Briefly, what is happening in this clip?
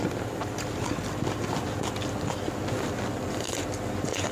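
Chewing and biting of crunchy raw vegetables close to a clip-on microphone: soft wet mouth clicks throughout.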